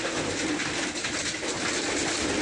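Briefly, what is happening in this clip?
Ferrets scrabbling and scuffling through corrugated plastic play tubes, a busy, continuous rustling with many small knocks.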